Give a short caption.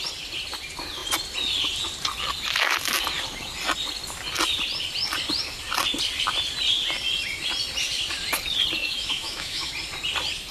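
Small birds chirping continuously in forest.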